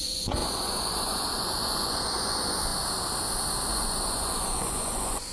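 Butane torch lighter: one sharp click of its ignition as it is lit, then the jet flame hissing steadily for about five seconds before it cuts off.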